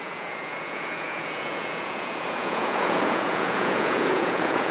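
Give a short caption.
Large 1000mm X-Class racing quadcopter's motors and 13-inch propellers, heard from its own onboard camera as a rushing whoosh of airflow that swells and fades as it flies.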